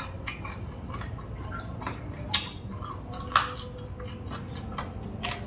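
Close-up chewing of fried pork rib with crunchy cartilage: a run of small crackling clicks, with two louder crunches about a second apart midway.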